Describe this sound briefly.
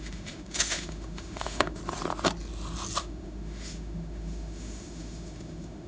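Hands handling plastic slime containers and trays: scattered short clicks, scrapes and crinkles.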